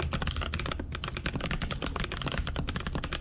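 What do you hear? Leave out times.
Fast, continuous typing on an Alice-layout mechanical keyboard in an acrylic case, fitted with lubed and filmed Cherry MX Brown tactile switches.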